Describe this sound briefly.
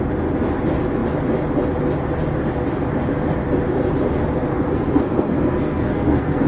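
Irish Rail 2600 class diesel multiple unit running along the line, heard from inside the coach through an open window: a steady drone and hum of engine and wheels on rail, with a few sharp clicks over rail joints.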